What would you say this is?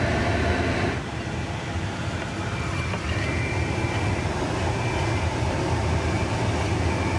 Sound effects > Objects / House appliances
microwave fan
This recording captures 3 different sounds. The first sound is the beep my microwave creates when turning on the integrated fan. The second sound is of a plate scraping on the surface of my stove-top while the fan whirs in the background. The final sound is the noise created when placing the iPhone directly above the ventilation output of the Microwave.
indoor, microwave, whir